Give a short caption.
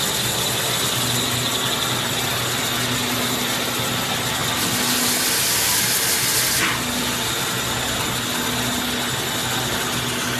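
Automatic toilet paper production line running: a steady mechanical clatter of gears and rollers with a constant high whine.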